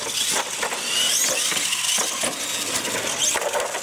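Radio-controlled monster trucks racing on concrete, their electric motors whining and gliding up and down in pitch as they accelerate. Several sharp knocks come from the trucks bouncing and tumbling on the pavement.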